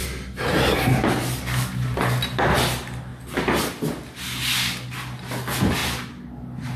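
Soft, irregular shuffling and rustling from someone walking through an empty room, over a steady low hum.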